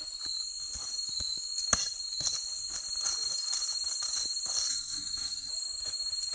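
Night insects trilling steadily in a high, continuous drone. Over it come soft scrapes and light knocks of a metal digging tool working loose soil, with one sharper knock a little past one and a half seconds in.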